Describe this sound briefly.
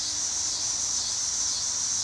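Outdoor insect chorus.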